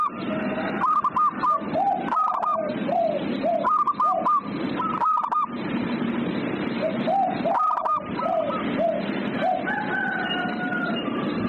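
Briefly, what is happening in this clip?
Zebra doves (perkutut) cooing in short quick runs of three or four notes, phrase after phrase with some overlapping at lower pitch, over a steady hiss.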